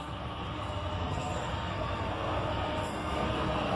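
ALCO RSD-16 and GAIA diesel locomotives approaching, their engine rumble and running noise growing steadily louder.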